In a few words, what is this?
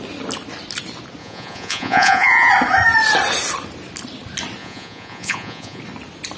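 rooster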